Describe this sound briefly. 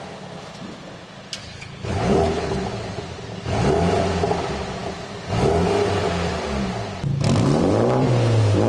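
BMW F40 M135i xDrive's 2.0-litre turbocharged four-cylinder revved at standstill through the standard exhaust, in a few separate blips that rise and fall back to idle.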